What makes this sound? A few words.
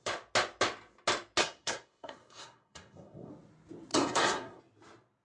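mallet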